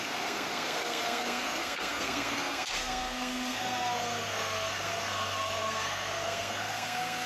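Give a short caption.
Caterpillar hydraulic excavator's diesel engine running under working load, its pitch rising and dipping as the hydraulics dig and swing. A few sharp knocks stand out.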